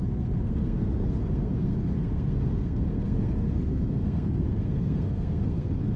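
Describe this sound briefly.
Cabin noise of an Airbus A330-300 on its takeoff run, heard from a window seat aft of the wing: the jet engines at takeoff thrust and the wheels rolling on the runway make a steady, loud, deep rumble.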